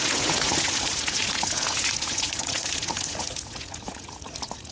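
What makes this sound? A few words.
pouring water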